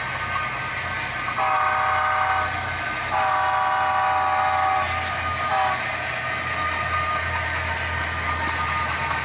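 Horn of a sound-equipped model diesel locomotive: two long blasts and a short one, over a steady low hum.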